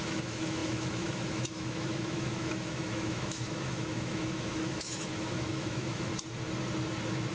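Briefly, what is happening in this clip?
Coconut milk poured from a carton into a steel pot of young jackfruit and stirred in with a metal ladle, with a few sharp knocks of the ladle against the pot, over a steady low hum.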